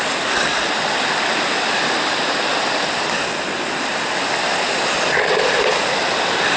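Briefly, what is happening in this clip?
Mountain creek cascading over rocks toward the top of a waterfall: a steady rush of water.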